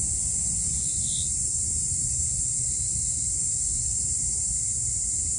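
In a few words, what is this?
insects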